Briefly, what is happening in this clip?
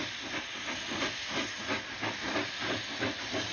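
Two steam locomotives double-heading a train, their exhaust chuffing in a rapid, even beat that grows steadily louder as they approach.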